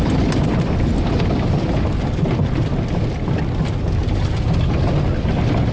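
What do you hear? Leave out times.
A pickup truck driving slowly through tall weeds over rough ground, heard from inside the cab: a steady low rumble of engine and tyres, with irregular rustling and slapping as plants brush against the body and windshield.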